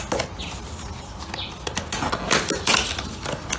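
Small cardboard retail box being opened by hand: scattered sharp clicks and rustles of card flaps and plastic packaging, the loudest cluster about two and a half to three seconds in.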